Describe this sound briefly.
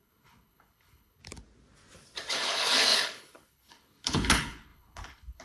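A door being opened.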